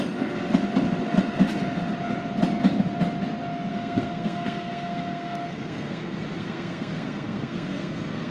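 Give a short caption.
Shin-Keisei 8800 series electric train pulling out and accelerating past. Its motors whine with a steadily rising pitch while the wheels click over rail joints faster and faster.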